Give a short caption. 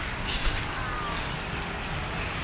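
Wind rumbling on the microphone.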